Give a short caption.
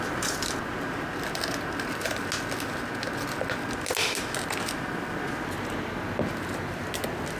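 A steel chef's knife knocks and taps on a plastic cutting board while cutting candied apple pieces, making sparse sharp clicks.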